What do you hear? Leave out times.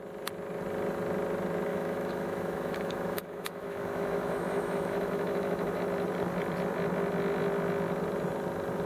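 Aquarium pump humming steadily on several steady tones, with a few scattered clicks.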